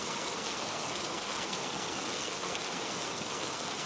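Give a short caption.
Cauliflower kababs shallow-frying in hot oil: a steady sizzle with small scattered crackles.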